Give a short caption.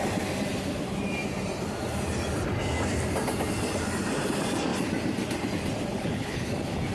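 Double-stack intermodal well cars loaded with containers rolling past close by: a steady rumble of steel wheels on the rails, with continuous clickety-clack.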